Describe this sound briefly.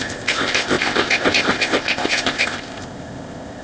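Plastic shaker cup being shaken to mix drink powder into water.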